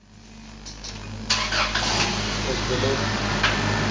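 Car engine idling with a steady low hum, fading in from silence over the first second and a half, with voices over it.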